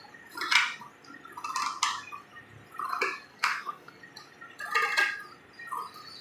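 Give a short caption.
Scissors snipping through lining cloth along a marked line.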